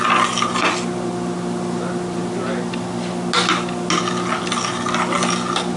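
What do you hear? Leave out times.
Metal spoon stirring thick goat milk liquid soap in a glass Pyrex measuring jug, clinking and scraping against the glass at irregular intervals, while a 20% salt solution is mixed in to thicken it. A steady low hum runs underneath.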